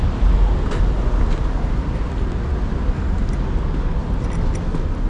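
Wind rumbling on the microphone of a handlebar-mounted action camera on a moving bicycle, over street noise, with a few light clicks about a second in and again near the end.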